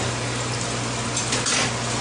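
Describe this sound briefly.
Onion, garlic and ginger sizzling steadily in rendered beef fat in a frying pan, with a few sharp clicks and taps of utensils at the pan.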